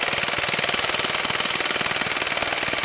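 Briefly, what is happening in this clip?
Ingersoll Rand W9691 1-inch cordless impact wrench breaking loose a nut tightened to about 1,100 foot-pounds.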